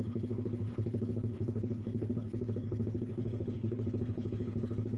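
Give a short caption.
Suzuki Satria FU 150 fuel-injected single-cylinder engine idling steadily with the throttle closed at about 1600 rpm. It is running on the Thai-style 'timing kuda' idle tune mapped through a BRT Juken 5 ECU.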